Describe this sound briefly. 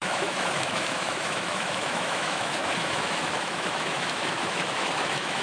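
Shallow mountain stream rushing and splashing over rocks and boulders, a steady rush of water.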